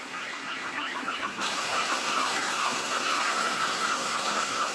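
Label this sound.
river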